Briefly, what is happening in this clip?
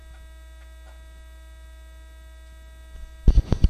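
Steady electrical mains hum with a buzz of many evenly spaced overtones, picked up in the stream's audio chain. It is a fault in the recording, whose audio quality is just plain bad.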